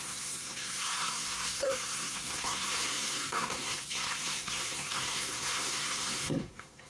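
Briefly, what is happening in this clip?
Kitchen tap running steadily into a sink while dishes are washed under it, with a few sharp clinks.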